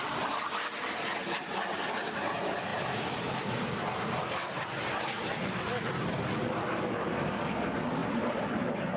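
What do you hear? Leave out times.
Loud, steady jet noise from Blue Angels F/A-18 Hornets flying past.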